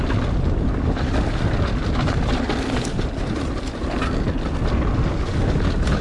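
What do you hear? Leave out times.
A mountain bike riding over rocky trail: wind noise on the microphone and the tyres running over rock, with many quick rattles and knocks from the bike over the bumps.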